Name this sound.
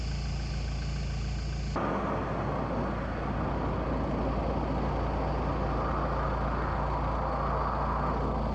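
fire truck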